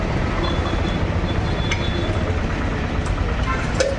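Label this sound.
knife sharpening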